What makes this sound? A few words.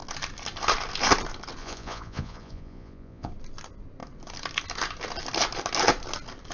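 card pack wrapper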